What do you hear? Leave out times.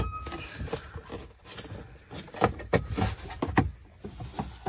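Irregular plastic clicks and knocks of the dashboard trim around a 2012 Ford F-150's gauge cluster being handled and worked loose.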